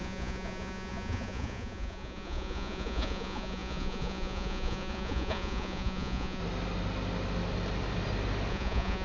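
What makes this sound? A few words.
bulldozer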